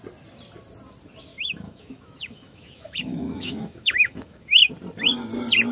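Red-cowled cardinal (galo-de-campina) singing short, sharp whistled notes that slide up or down. The notes are sparse at first and come faster from about halfway in, over a steady high cricket trill.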